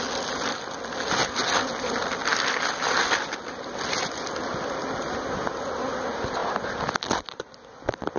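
Honeybees buzzing around an opened wild hive, over the rustle of a plastic bag and the crunch of honeycomb being handled. A quick run of sharp knocks and clicks comes near the end.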